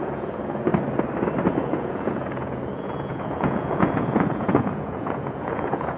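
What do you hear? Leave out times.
Fireworks display going off.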